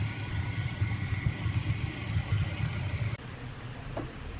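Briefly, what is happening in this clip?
Band saw running and cutting through a block of epoxy resin and wood, a steady high whine under a hissing cutting noise that swells and fades as the block is pushed into the blade.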